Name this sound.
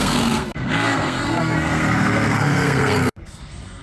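drag race car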